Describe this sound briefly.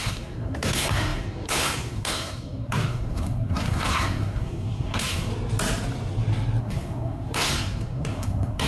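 Keys of a freshly fitted HP EliteBook 840 G3 laptop keyboard clicking and clattering irregularly as hands press and tap across it, over a steady low hum.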